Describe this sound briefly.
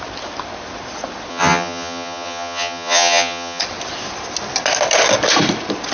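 Sharp metallic clicks and clacks from an FN FAL rifle being handled on the bench, with a magazine being seated.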